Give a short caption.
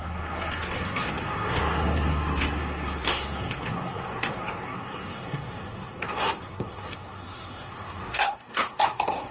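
Metal clanks and clatter from a crucible of molten brass being lifted out of a small electric furnace with steel tongs and the furnace door being shut, followed later by a steel rod clinking against the crucible.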